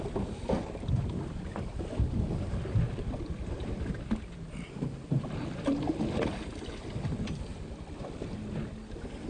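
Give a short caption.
Water slapping and lapping against the hull of a small boat at sea, with wind buffeting the microphone and scattered irregular knocks.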